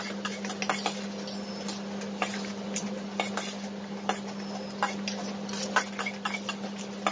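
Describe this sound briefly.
Eating noises from two people eating chowmein noodles: a fork clinking and scraping on stainless steel plates, with chewing and slurping, as many quick irregular clicks. A steady low hum runs underneath.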